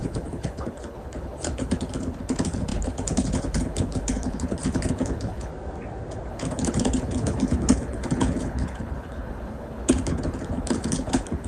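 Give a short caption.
Typing on a laptop keyboard.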